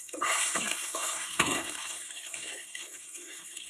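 Sliced garlic and dried red chillies sizzling in hot oil in a non-stick frying pan while being browned for a tempering, with a few spatula scrapes against the pan. The sizzle is loudest in the first two seconds and dies down toward the end.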